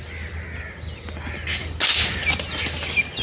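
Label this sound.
crow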